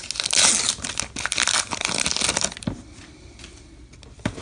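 A baseball card pack's wrapper being torn open and crinkled by hand: a dense crackle for about the first three seconds, then quiet handling of the cards with a single tap near the end.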